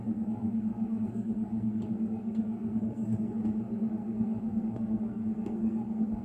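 A steady low hum, with several faint ticks of an Apple Pencil tip touching the iPad's glass screen while brushing.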